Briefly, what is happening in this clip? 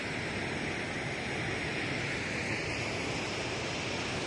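Steady wind rushing across the microphone outdoors, an even hiss with no distinct events, its upper part slowly swelling and fading.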